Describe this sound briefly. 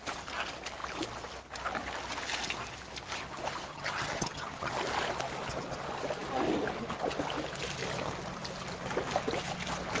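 Water splashing and trickling as people wade in a shallow river and throw water over bathing elephants, with many small irregular splashes.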